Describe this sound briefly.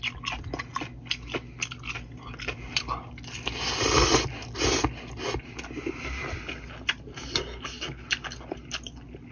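Close-miked eating of instant ramen noodles.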